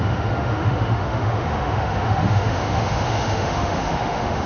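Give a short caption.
Shinkansen bullet train passing through a station platform without stopping. A steady running rumble with a held whine, slowly fading.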